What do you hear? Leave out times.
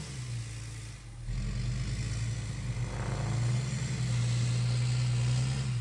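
Vehicle engines revving hard during a kinetic-rope snow recovery: the off-road recovery rig and the stuck Dodge Ram pickup throttle up and down, their tires spinning in deep snow. The engine note rises and falls repeatedly, and changes abruptly several times.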